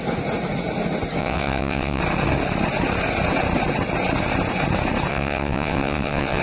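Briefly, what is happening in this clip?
Homemade waste-oil burner.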